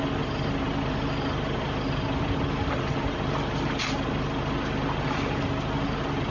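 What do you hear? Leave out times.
Vehicle engine idling: a steady low hum.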